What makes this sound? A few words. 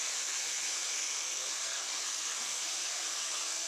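hair dryer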